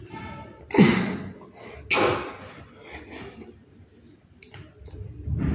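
A man breathing out hard with the effort of push-ups: two loud, sharp exhalations about a second apart, then softer, longer breaths near the end.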